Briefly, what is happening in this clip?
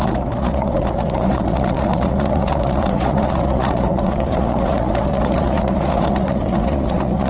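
Steady, loud rumble of a bicycle rolling along a rail trail: tyre noise from the trail surface mixed with wind buffeting the microphone.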